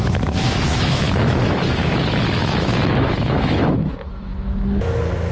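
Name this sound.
car engine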